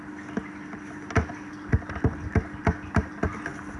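A microscope being handled and adjusted: light clicks and knocks, about eight at irregular intervals, most of them in the second half, over a steady low hum.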